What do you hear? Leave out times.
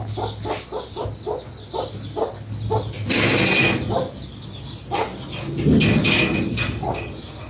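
Chickens clucking in the background amid scattered clicks and knocks as a car door is opened and the bonnet raised and worked under.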